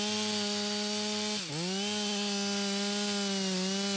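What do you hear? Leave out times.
Stihl MS 500i fuel-injected two-stroke chainsaw at full throttle, cutting into a beech trunk, its pitch dipping and wavering under load.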